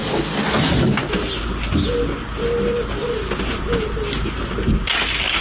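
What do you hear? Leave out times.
Adhesive sound-deadening pads being fitted by hand inside a van's bare metal body: rustling, scraping and short knocks on the panels.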